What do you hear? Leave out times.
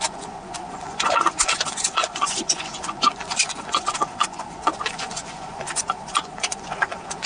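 Light, irregular clicks and taps of small metal fasteners and a screwdriver being handled on the engine's cam covers while wiring clips are fitted.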